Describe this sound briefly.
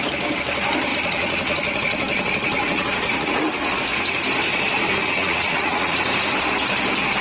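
Engine-driven, belt-driven ice-crushing machine running and grinding blocks of ice into crushed ice, a loud steady mechanical clatter.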